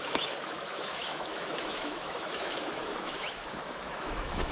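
Shallow river water rushing steadily over a gravel riffle. A low rumble comes in near the end.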